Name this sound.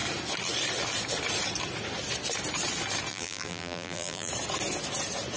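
rooster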